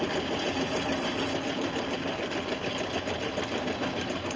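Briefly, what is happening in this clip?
Riqueval chain-towing tug hauling itself along the chain laid on the canal bed: a steady mechanical clatter of the chain running through its deck winch, slowly fading as the tug moves off.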